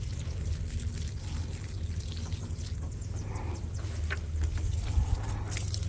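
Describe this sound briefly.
Water trickling from a plastic watering can onto soil and leaves, with scattered light clicks and rustles.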